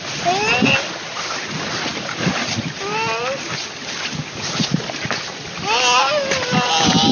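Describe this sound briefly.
A toddler's high, whiny vocal calls: a few short rising-and-falling cries.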